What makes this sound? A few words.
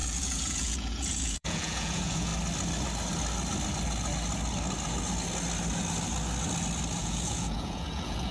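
powerboat engine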